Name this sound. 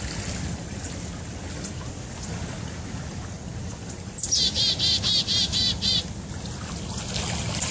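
songbird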